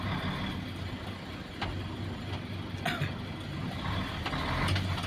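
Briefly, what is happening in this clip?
Isuzu Giga truck's 6WA1 six-cylinder diesel engine running steadily while the truck is driven, heard from inside the cab.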